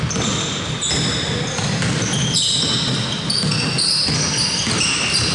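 Basketball players' sneakers squeaking on the court floor in many short squeaks at changing pitches, with a few ball bounces over a steady low din of the gym.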